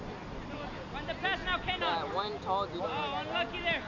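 Indistinct voices of several people calling out across a soccer field, overlapping, starting about a second in.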